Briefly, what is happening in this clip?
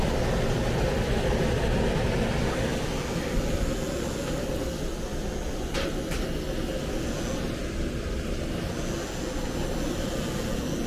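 Lennox air handler's indoor blower running steadily, a continuous rushing hum of moving air.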